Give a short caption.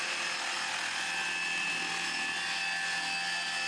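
Electric-powered radio-controlled scale model helicopter with a 1.8 m rotor running steadily in low flight: a high motor-and-gear whine with several steady tones over the rotor noise.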